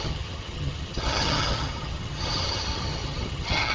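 A woman breathing audibly and faintly while holding a stretch during a high-intensity workout: about three soft, hissy breaths a little over a second apart.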